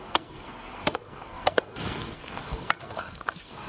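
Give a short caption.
Cleaver chopping a whole free-range chicken into pieces on a thick wooden chopping block.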